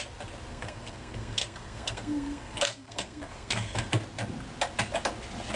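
Irregular light clicks and taps of metal pliers and a bolt against the plastic agitator of a top-loading washing machine while the bolt is worked back into its hole. The clicks come in a quicker cluster about four to five seconds in.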